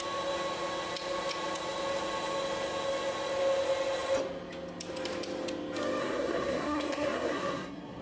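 Hydraulic press pump and motor running steadily under load as the ram crushes a visored flight helmet, with sharp cracks and creaks from the helmet shell. About four and a half seconds in, the machine's tone changes as the pressure comes off and the ram draws back, then it settles lower near the end.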